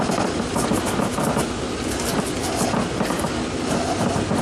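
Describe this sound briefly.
Hands squishing and patting a raw ground-meat mixture into a glass loaf pan: a run of soft, irregular squelches and pats, with a low steady hum underneath.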